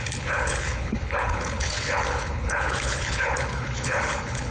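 A dog barking steadily, about seven barks in a row at a little more than one a second, over a low steady background rumble.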